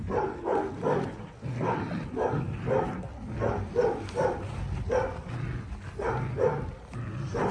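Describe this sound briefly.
Cane Corso puppies barking in play as they wrestle and tug over a toy.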